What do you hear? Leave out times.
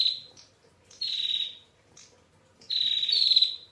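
Female prenjak calling over and over in rapid trilled bursts ('ngetir').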